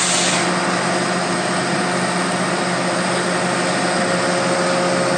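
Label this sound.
truck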